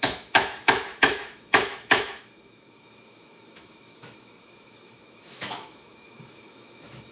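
Hammer driving nails through a sheet-metal seat strainer into a saddle tree: seven quick strikes, about three a second, then a single strike a few seconds later.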